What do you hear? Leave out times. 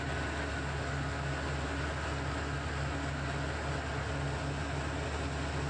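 Mobile crane's diesel engine droning steadily with road and wind noise, heard inside its cab while cruising on a highway.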